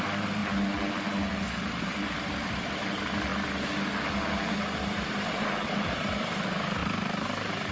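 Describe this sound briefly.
Air-ambulance helicopter lifting off from a helipad: steady, loud rotor and turbine noise with a constant high-pitched turbine whine.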